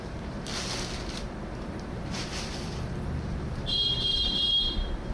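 Soft rustling of blouse fabric being handled and unfolded. About three and a half seconds in, a shrill, high-pitched buzzing tone sounds for about a second.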